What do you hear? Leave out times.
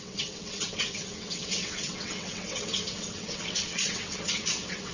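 Eggs frying in hot oil in a pan, crackling and spattering, mixed with taps of a metal spoon on an eggshell and on dishes.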